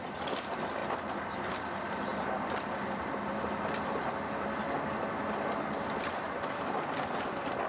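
Steady drone of a 1992 Scania CN113ALB articulated city bus under way, heard from inside the cabin: the diesel engine's hum mixed with road noise, with a few light rattles and knocks from the body.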